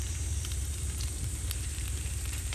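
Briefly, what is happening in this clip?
Yellowtail steaks sizzling in butter in an iron skillet: a steady frying hiss with small pops.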